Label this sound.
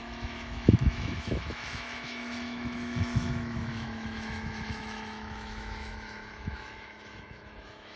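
model airplane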